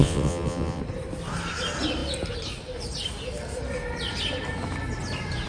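Small birds chirping over and over, many short high falling chirps, with a few low rustling thumps in the first second.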